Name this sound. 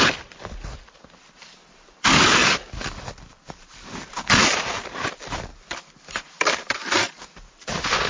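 breaking branches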